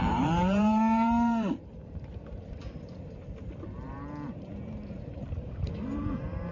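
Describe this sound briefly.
A herd of cattle bawling, cows and calves calling over and over, often several at once. Long drawn-out moos rise and fall in pitch.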